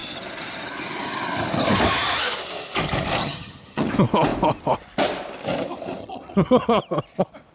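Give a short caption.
Traxxas Slash 4x4 electric RC truck speeding up.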